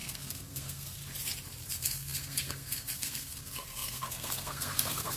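Dog panting quickly, short rhythmic breaths of several a second that come in runs.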